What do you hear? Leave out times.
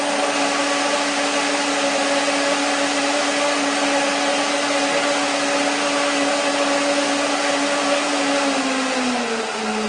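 Countertop blender running steadily, blending young coconut meat and coconut water with bananas and turmeric into a thick milk: a loud, even motor whir with a steady hum.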